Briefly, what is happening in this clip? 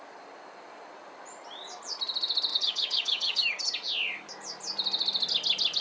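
A songbird sings two phrases.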